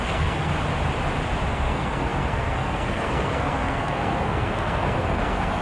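Steady, even outdoor background hiss, with no bird calls and no separate events.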